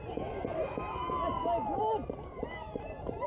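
Several high-pitched voices cheering and yelling over one another, with a shouted "Yes!" at the start.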